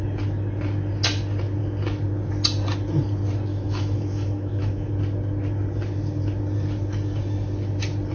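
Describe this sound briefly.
Chewing raw carrot close to the microphone: irregular sharp crunches all through, over a steady low hum.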